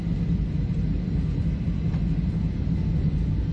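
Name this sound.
aircraft engine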